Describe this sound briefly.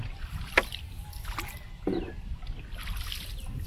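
Wooden boat being paddled.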